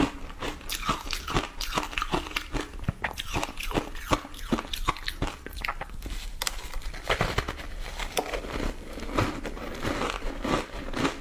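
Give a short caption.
Close-miked biting and chewing of shaved ice coated in milk powder: a steady stream of sharp, crackly crunches.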